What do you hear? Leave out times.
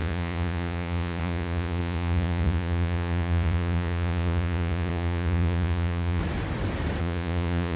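Steady hurricane wind blowing without a break, the gusts buffeting the phone's microphone with a low rumble.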